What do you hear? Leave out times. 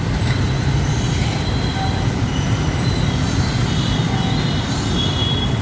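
Slow road traffic of auto-rickshaws, cars and motorbikes, engines running in a steady rumble.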